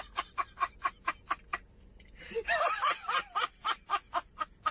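A man laughing hard in quick, rhythmic bursts of about four or five a second. After a short pause near the middle, a louder run of laughter follows and stops abruptly near the end.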